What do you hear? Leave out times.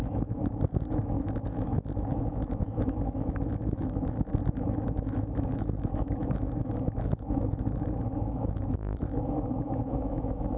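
Steady wind rush and road rumble on an action camera's microphone on a moving road bike, with a flickering hiss in the highs.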